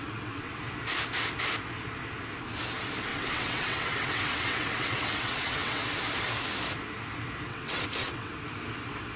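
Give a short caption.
Airbrush spraying metallic paint in on-off bursts of hiss as the trigger is pressed and released.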